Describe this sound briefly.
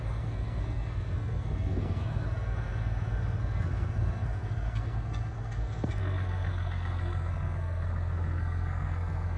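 Heavy diesel engine of earthmoving machinery running steadily, with scattered sharp knocks and clacks.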